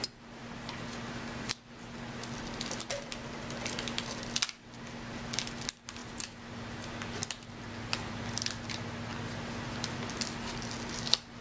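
Light, scattered clicks, taps and crinkles of hands handling a laptop LCD panel and working tape and its cable connector loose, over a faint steady hum.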